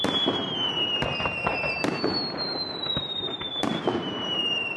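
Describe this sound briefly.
Aerial fireworks display: a continuous run of shell bursts and crackling stars.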